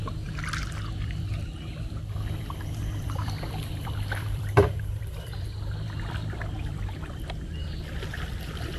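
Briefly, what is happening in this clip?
Kayak being paddled on calm water: paddle blades dipping and splashing over a steady low rumble.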